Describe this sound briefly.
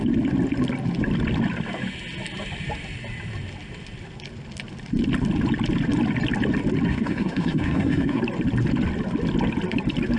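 Exhaled bubbles from a scuba diver's regulator, gurgling out in four long bursts, one per breath, with quieter stretches between them while the diver inhales.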